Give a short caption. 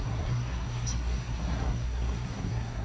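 Twin outboard motors running steadily while trolling, a continuous low drone, with wind and the hiss of the boat's wake over it.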